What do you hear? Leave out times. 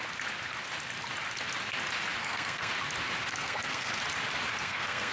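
Rain falling: a steady hiss of rain with scattered drops ticking, fading in and slowly growing louder.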